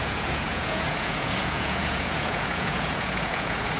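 Antique farm tractor engine running steadily at low speed, a low even drone under a broad outdoor hiss.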